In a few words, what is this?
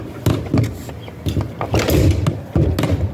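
hand tools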